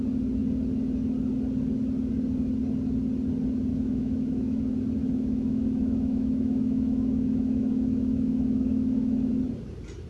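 A steady low hum, such as a motor or appliance running, that cuts off suddenly about nine and a half seconds in.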